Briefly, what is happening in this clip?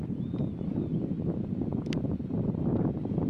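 Wind buffeting the microphone, a steady rushing noise.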